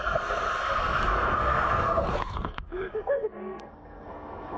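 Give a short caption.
Swimming-pool water sloshing and gurgling around a camera at the waterline, which goes under the surface so the sound turns muffled and bubbly.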